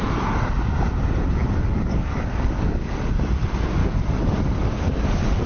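Steady wind buffeting the microphone of a camera carried on a moving bicycle, a loud noise heaviest in the low end.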